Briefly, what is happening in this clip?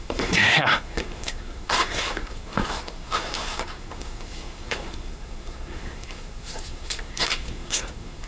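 Plastic wrapping torn and crinkled off sealed trading-card boxes, in two long stretches of crackling, with scattered clicks and knocks as the boxes and cards are handled.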